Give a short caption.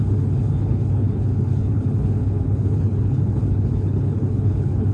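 Steady cabin drone of a Japan Air Commuter turboprop airliner in flight: the engines and propellers make an even, deep hum that holds constant throughout.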